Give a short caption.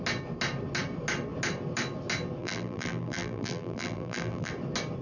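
Blacksmith's hammer striking a steel acanthus leaf worked in repoussé over a stake.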